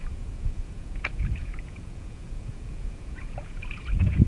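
Kayak paddle strokes on calm water: small drips and splashes off the blade, then a louder stroke near the end with low rumbling.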